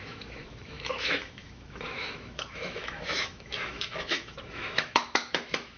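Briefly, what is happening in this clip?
A person chewing and slurping a mouthful of cheesy stuffed deep-dish pizza: irregular wet mouth sounds.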